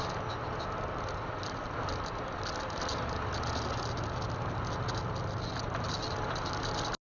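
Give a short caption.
Semi truck cab on the move: a steady low engine and road rumble with some rattling.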